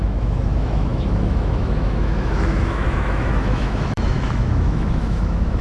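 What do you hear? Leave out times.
Street traffic on a paved road under heavy wind rumble on the microphone.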